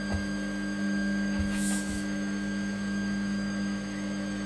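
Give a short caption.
Steady hum of several constant tones from a Steadytech Mini 3D printer standing powered with its hot end heated.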